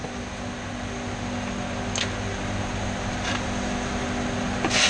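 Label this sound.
welder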